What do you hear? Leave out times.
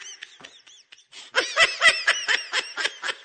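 High-pitched laughter.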